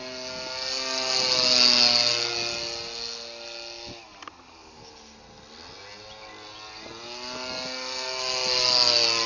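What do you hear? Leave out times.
Giant-scale RC airplane's 25cc gas engine, converted from a Cub Cadet (Stihl) string trimmer, running in flight. Its note swells and bends in pitch as the plane makes passes.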